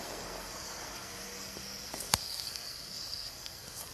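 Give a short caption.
A flock of waxwings calling with many short, high, thin trills one after another, over a steady background hiss.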